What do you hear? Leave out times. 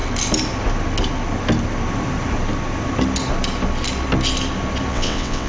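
Workshop machinery running with a steady low rumble and a constant hum, under irregular sharp metallic clanks and taps.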